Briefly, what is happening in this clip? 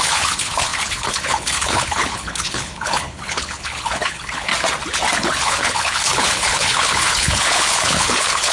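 Dogs wading and playing in a shallow paddling pool: water sloshing and splashing around their legs, with trickles and drips, in uneven splashes that come and go, dipping briefly a few times.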